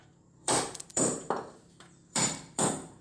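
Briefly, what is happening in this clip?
A hammer striking a concrete floor over and over, chipping and roughening the cement so the tiles will stick.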